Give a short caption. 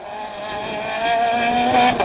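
Rally car engines revving hard as the cars pass close by at speed, one after another.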